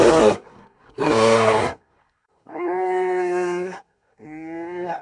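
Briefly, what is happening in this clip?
Short, high chirps and clicks.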